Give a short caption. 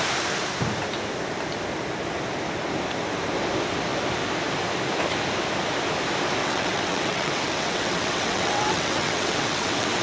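Breaking ocean surf on a beach: a steady wash of rows of large breakers, over five feet high, raised by a distant hurricane's swell.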